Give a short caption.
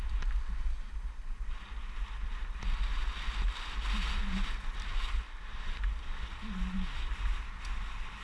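Wind buffeting the microphone of a helmet-mounted camera on a fast mountain-bike descent. Under it is the rush of knobby tyres over loose, dry dirt, rising and falling with the trail.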